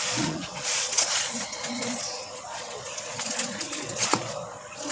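Rustling and crinkling of art-supply packaging being handled: a cloth pencil roll case folded up, then the clear plastic wrap on a spiral sketch pad crackling under the fingers, in short uneven bursts.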